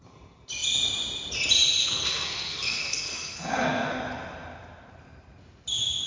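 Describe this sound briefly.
Badminton rackets striking the shuttlecock in a doubles rally.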